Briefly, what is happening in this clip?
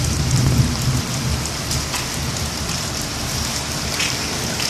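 Heavy rain falling steadily throughout, with thunder.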